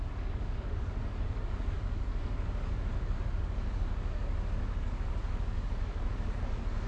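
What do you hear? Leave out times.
Container ship passing close by.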